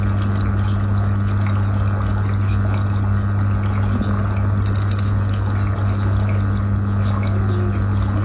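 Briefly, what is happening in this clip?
Aquarium pump humming steadily, with water trickling and dripping in small scattered ticks.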